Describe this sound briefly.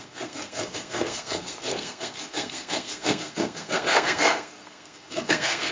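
A kitchen knife sawing back and forth through a slab of sirloin beef on a wooden chopping board.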